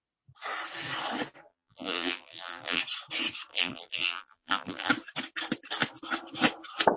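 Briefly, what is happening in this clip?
Fork beating batter in a mixing bowl: rapid clicking and scraping strokes against the bowl. Heard over video-call audio that cuts out abruptly several times.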